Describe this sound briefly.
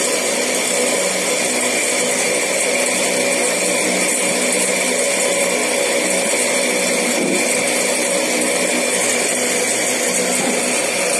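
Steady mechanical whir of an electric motor, like a fan or small appliance, with a thin high whine over it and no change in level.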